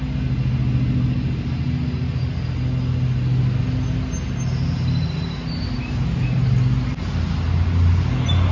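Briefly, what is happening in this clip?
Chinese 150cc scooter's four-stroke single-cylinder engine pulling away.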